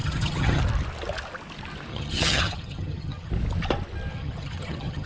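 Long-handled metal sand scoop digging in a river bed: a short rush of splashing water about two and a half seconds in as the scoop comes up and drains, and a sharp tap near four seconds, over a low rumble of wind and moving water.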